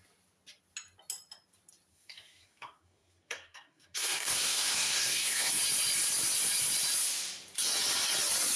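Cordless electric ratchet running a bolt on a steering rack in three bursts, a long one of about three seconds followed by two shorter ones. Before it come a few light clicks.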